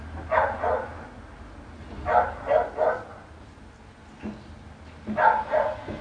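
A dog barking in three bouts of two or three short barks each, over a low steady hum.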